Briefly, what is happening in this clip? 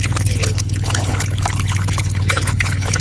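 Piglets eating juicy watermelon chunks from a tub: wet chewing, smacking and slurping, with snouts splashing in the juice, over a steady low hum.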